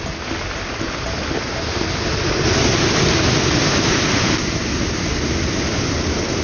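Sea surf washing in over a shore of rounded stones, a steady rushing of water. A bigger wave surges in about two and a half seconds in and eases off about two seconds later.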